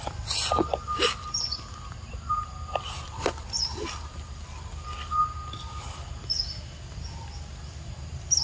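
A macaque eating soft fruit: scattered bites and wet smacks, with one sharp click about three seconds in. Birds chirp briefly now and then over a faint steady insect tone.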